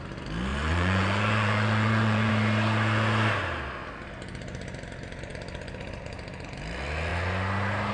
neoscenes: construction, lawn mowers, and blowers